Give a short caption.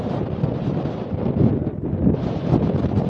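Wind blowing across an outdoor microphone: a steady rushing noise that rises and falls in gusts.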